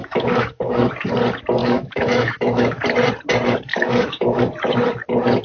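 Electrolux 16 kg top-load washer agitating a load of blankets at the high water level: the agitator motor hums and the water churns in regular strokes about twice a second. This vigorous agitation is, according to the owner, a normal trait of this washer at high level, not a fault.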